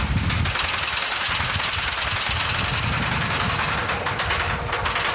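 Roller coaster chain lift clattering steadily as the car is hauled up the lift hill, a rapid mechanical rattle of chain and anti-rollback ratchet.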